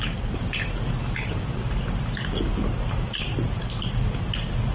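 A person chewing bread, faint and close: a string of irregular soft, wet mouth clicks and smacks over a low steady hum.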